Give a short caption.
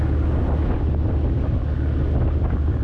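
Small cargo boat's engine running steadily under way, a low drone, with heavy wind buffeting the microphone.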